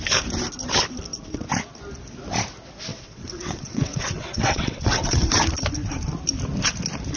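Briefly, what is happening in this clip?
A small dog rooting and digging in deep snow, giving a busy, irregular run of crunches and scuffs.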